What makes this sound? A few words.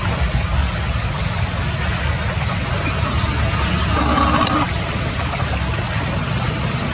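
insect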